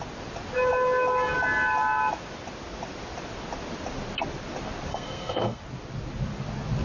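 A car's turn-signal indicator ticking inside the cabin, about three ticks a second. About half a second in, a loud held tone with several pitches sounds for about a second and a half. Two sharp knocks come later, the second the loudest sound.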